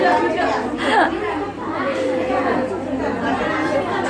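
Young children's voices chattering in a room, with one louder voice about a second in that falls in pitch.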